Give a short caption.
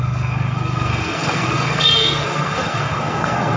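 Steady low rumble of a motor vehicle engine running nearby.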